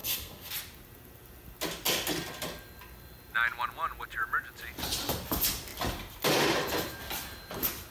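Clicks and knocks from a corded telephone handset being handled, with a short faint voice about three and a half seconds in and a loud knock near the end.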